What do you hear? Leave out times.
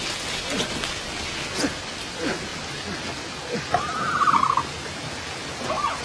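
Heavy rain falling steadily, with two short warbling hoots from the Dilophosaurus, a film creature sound.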